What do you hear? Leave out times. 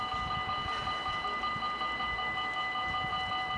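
Level-crossing warning bells ringing with fast, even strokes to warn that a train is coming.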